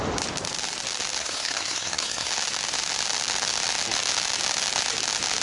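Ground fountain firework spraying sparks: a steady hiss thick with rapid crackling, which grows fuller about half a second in.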